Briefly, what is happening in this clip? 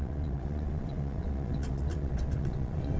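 Semi truck cruising on the highway, heard inside the cab: a steady diesel engine drone with road and tyre noise.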